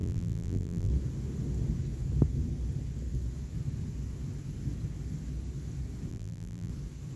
Sound effects > Natural elements and explosions
THUN-Samsung Galaxy Smartphone Lighting, Rippling, Distant, CU Thunder Boom Nicholas Judy TDC
Distant lighting rippling and close perspective thunder booms.